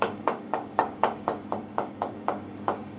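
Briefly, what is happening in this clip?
Chef's knife rapidly chopping soft tofu-based vegan cheese on a plastic cutting board.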